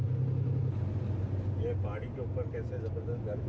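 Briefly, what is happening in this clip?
Steady low drone of a heavy truck's engine and road noise, heard from inside the cab while cruising on a highway.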